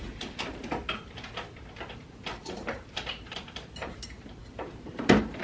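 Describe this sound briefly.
Mirrored jewelry cabinet door being handled.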